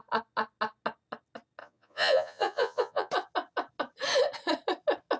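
A woman laughing out loud in a laughter yoga exercise. A rapid run of 'ha' sounds tapers off about one and a half seconds in, and after a brief pause a second bout of laughter follows.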